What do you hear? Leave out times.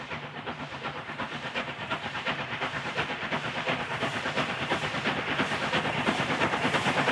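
SR Schools class three-cylinder 4-4-0 steam locomotive No. 926 'Repton' working a passenger train, its exhaust beats growing louder as it approaches and passes close. The coaches follow, their wheels clattering over the rail joints.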